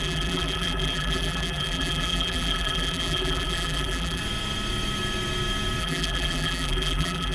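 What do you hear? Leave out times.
Helicopter turbine engine and rotor running steadily, heard from inside the cabin: a constant whine of several high tones over a low rumble.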